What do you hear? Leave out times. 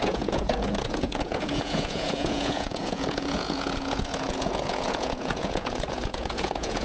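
Autocar/Heil Half/Pack garbage truck's packer compacting trash: bags, foam and plastic crunch and crackle as they are crushed.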